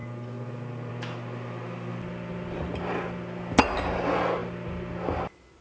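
Microwave oven running with a steady hum as it reheats soft plastic, started with a short keypad beep. A sharp clink about three and a half seconds in; the hum cuts off near the end and the oven's first end-of-cycle beep sounds.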